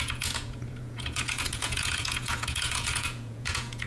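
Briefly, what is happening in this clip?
Typing on a computer keyboard: quick runs of keystroke clicks.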